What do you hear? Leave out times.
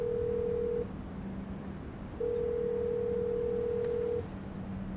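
Telephone ringback tone heard through the phone.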